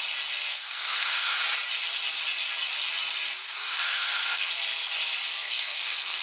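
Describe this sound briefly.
Electric angle grinder running with a steady high whine.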